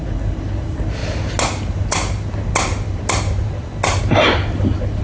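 A run of five sharp clicks, evenly spaced about half a second apart, followed near the end by a softer, longer rush of noise.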